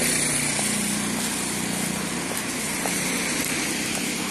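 An engine running with a steady low hum, along with a few faint clicks.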